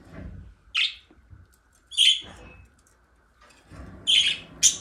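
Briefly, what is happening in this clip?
Pet budgerigars chirping in their cage.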